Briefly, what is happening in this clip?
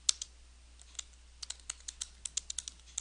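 Typing on a computer keyboard.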